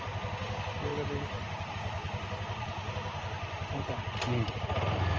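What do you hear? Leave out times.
A vehicle engine idling steadily.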